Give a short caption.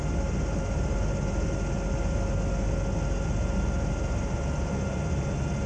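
Steady in-flight drone of a Zeppelin NT airship, heard inside the cabin. It is the airship's piston engines and propellers: an even deep rumble with a couple of steady hum tones above it.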